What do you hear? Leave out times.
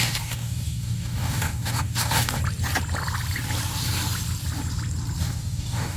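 Hands working in shallow muddy water: scattered small splashes, drips and squelches of mud.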